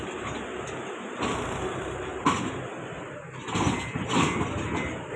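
Mahindra 275 DI tractor engine running while its raised tipping trolley dumps a load of wet mud, the mud sliding out in several heavy thuds, with a sharp knock about two and a half seconds in.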